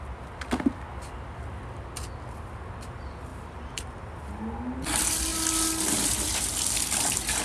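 Water starts running hard from a tap a little past halfway through, a steady rush that opens with a short whine. Before it comes on there is only a knock about half a second in and a few faint clicks.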